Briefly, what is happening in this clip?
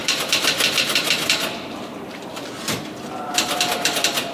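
Rapid typing on a keyboard in three long runs of quick key clicks.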